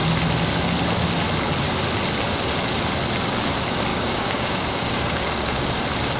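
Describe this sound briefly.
Floating pond fountain spraying a jet of water that falls back and splashes onto the pond surface, a loud steady rush.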